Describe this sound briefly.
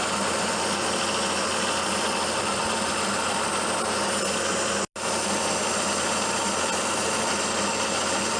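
Milling machine spindle driving a 25/64-inch four-flute carbide end mill through a keyway slot in a tapered bushing, a steady machine hum with a faint whine, mixed with the hiss of the coolant spray.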